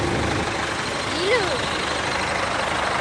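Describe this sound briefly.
Mitsubishi Fuso Canter light trucks' diesel engines idling with a steady low hum.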